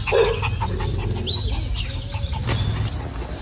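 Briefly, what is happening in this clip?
Animal sounds.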